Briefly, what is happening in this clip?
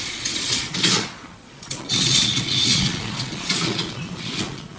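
Curtains being drawn shut along their rail.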